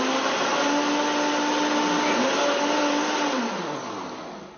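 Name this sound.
blender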